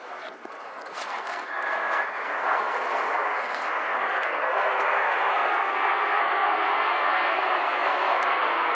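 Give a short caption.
Kawasaki T-4 jet trainers' twin turbofan engines passing overhead in formation with a broad rushing jet noise.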